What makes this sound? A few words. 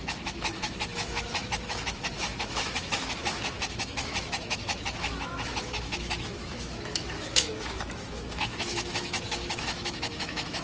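dog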